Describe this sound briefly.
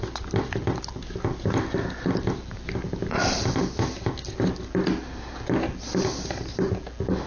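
Small screw being turned by hand with a long screwdriver into a 3D-printer extruder and fan mount: a run of irregular small clicks and scrapes of metal on plastic.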